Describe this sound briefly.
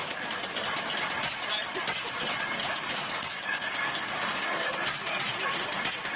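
Antique single-cylinder stationary gas engine, a hopper-cooled putt-putt engine with heavy flywheels, running steadily with a continuous train of rapid knocks from its firing and valve gear.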